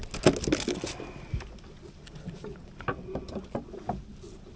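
Knocks and rustles of fishing gear being handled in a small wooden boat, loudest in the first second, followed by fainter scattered clicks as fishing pliers are worked on a small catch.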